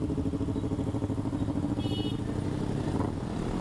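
Motorcycle with a loud exhaust running steadily while riding, a deep pulsing exhaust note at near-constant speed. A brief high beep sounds about one and a half seconds in.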